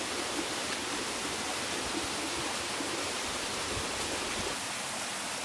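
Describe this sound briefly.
Steady rushing water noise, a loud even hiss with a few faint ticks.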